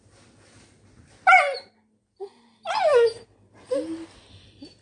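Yellow Labrador puppy whimpering: two short, louder calls that fall in pitch, about a second and a half and three seconds in, then a few fainter whines.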